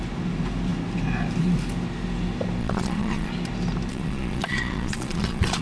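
Idling car engine, a steady low hum heard inside the cabin, with a few sharp clicks and knocks in the second half as the order's drinks and bags are handled.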